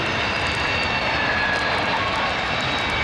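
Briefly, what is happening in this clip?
Kawasaki C-1 transport's twin turbofan jet engines running on the ground: a steady jet rumble with high whining tones that drift slowly in pitch.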